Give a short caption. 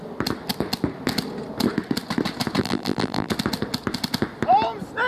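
Paintball markers firing in rapid, irregular strings of sharp pops from several players.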